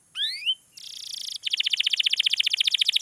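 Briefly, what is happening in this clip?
Domestic canary singing: a few scattered, sharp rising chirps.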